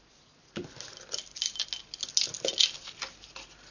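A beaded keyring charm with a metal tag, hanging from a pair of craft scissors, jangling and clinking as the scissors are picked up and handled. A quick run of light metallic clinks starts about a second in and fades near the end.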